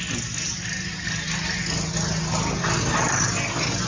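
Steady low hum of a motor running in the background, growing a little louder about two seconds in.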